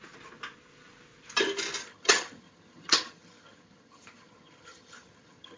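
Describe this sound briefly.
Plastic clicks and snaps of a CD jewel case being opened and a disc being loaded into a Philips portable CD radio.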